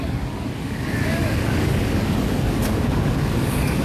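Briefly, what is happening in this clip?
Street traffic of cars and minivans moving slowly close by, a steady low engine rumble.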